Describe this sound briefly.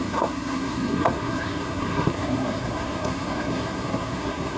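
Puthu bambu steamer running with a steady rush of steam.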